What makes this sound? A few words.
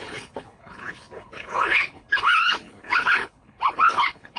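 dog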